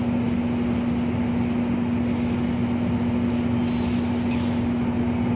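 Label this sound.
shaker incubator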